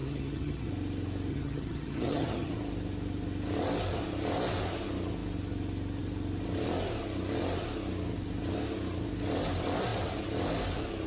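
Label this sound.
motorcycle exhaust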